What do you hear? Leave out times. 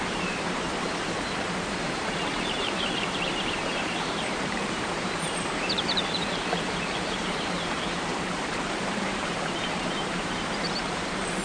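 Nature soundscape: a steady rush of flowing water with scattered bird chirps and short trilled calls throughout.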